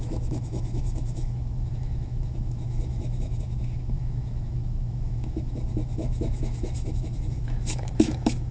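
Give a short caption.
Pencil eraser rubbing on paper in runs of quick back-and-forth strokes, erasing perspective guide lines.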